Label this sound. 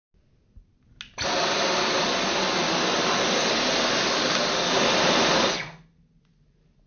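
vacuum cleaner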